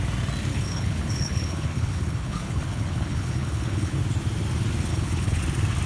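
Motorbike street traffic: scooter engines running with a steady low rumble and road noise.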